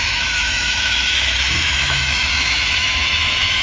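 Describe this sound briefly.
Battery-powered Plarail toy monorail running along its plastic elevated track: a steady whir from its small motor.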